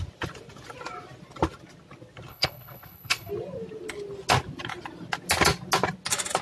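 Plastic snap clips of an Acer Aspire 4710 laptop's top case clicking and cracking loose one after another as the case is pried up and lifted off the base. The loudest snap comes about four seconds in, followed by a quick run of clicks.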